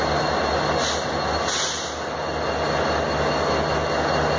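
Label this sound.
diesel locomotive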